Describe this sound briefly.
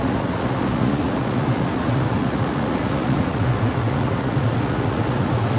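Industrial exhaust fan running steadily: a broad rush of moving air over a low hum.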